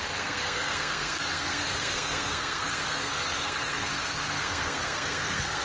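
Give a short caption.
Fish fillets sizzling steadily as they shallow-fry in oil in a pan.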